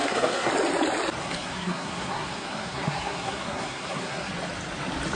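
Shallow, rocky forest stream trickling steadily, a little quieter from about a second in, with a few short knocks near the end.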